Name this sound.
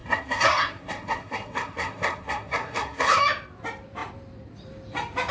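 rooster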